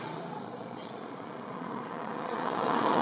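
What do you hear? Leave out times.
A vehicle passing by: a steady rush of road noise that swells, dips.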